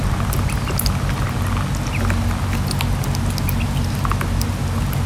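A brood of ducklings feeding, with scattered small clicks and taps of bills on feed, water and wood shavings. Under it runs a steady low hum.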